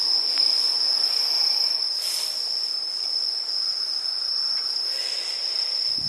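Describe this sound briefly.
Crickets chirping in a steady, unbroken high-pitched trill.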